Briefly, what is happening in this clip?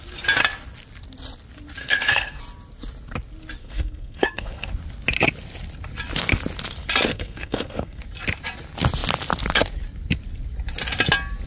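Irregular clatter of knocks and light clinks, some with a short ring, as objects are handled and set down.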